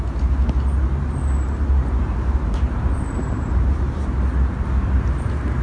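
A steady low rumble of outdoor background, with faint short, high, falling chirps every second or two and a few soft clicks.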